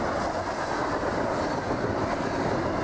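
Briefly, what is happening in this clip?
Double-stack intermodal freight train's container well cars passing at speed close by: a loud, steady rumble of steel wheels on rail that keeps up without a break.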